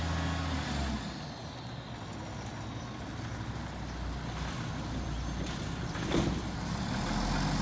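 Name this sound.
garbage truck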